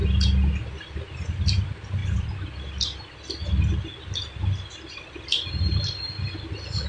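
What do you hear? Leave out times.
Close-miked eating sounds of a man chewing mouthfuls of mutton biryani.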